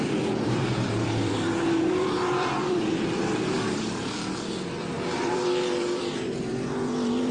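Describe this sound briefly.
A pack of short-track stock cars racing around an oval, several engines running at once at full throttle, their pitches rising and falling as the cars pass and go into and out of the turns.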